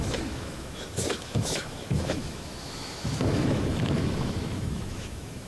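A karateka's bare feet stamping and landing on a raised competition platform during a Shotokan kata: a string of sharp knocks and low thuds, a few in the first half and a longer rumbling run of them around the middle.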